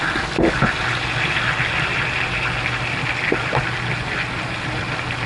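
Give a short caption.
Sliced onions sizzling in palm oil in a frying pan.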